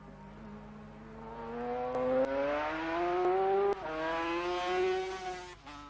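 Racing sidecar outfit's engine pulling hard, its note rising steadily in pitch and growing louder. About three and a half seconds in it drops suddenly at a gear change, pulls again, then fades as the outfit goes away.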